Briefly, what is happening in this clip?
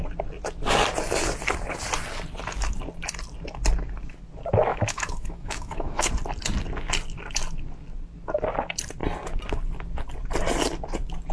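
Close-miked eating: biting and chewing braised pork belly, a run of irregular clicks and short crunchy bursts throughout.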